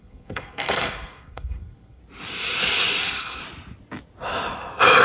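A short sharp burst about half a second in, then a long sniffing inhale through the nose at cologne dabbed on the hand, then a louder burst of laughter near the end.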